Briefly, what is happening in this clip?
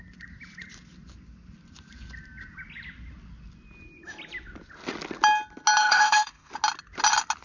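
Small birds chirp now and then behind a series of clinks and knocks of metal on a stainless steel camp table.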